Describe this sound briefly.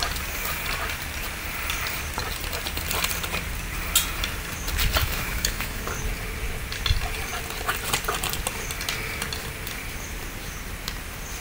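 Belgian Malinois puppies playing: panting and scuffling on dirt.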